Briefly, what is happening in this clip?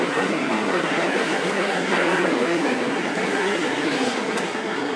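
New York City subway train leaving the station.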